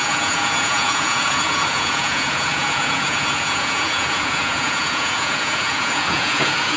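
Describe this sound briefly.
Sawmill log bandsaw running steadily and sawing through red meranti timber.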